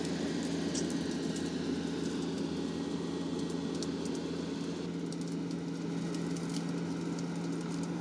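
Asphalt paver's diesel engine running steadily as the machine crawls slowly over a heap of loosened soil, with scattered light clicks and crackles.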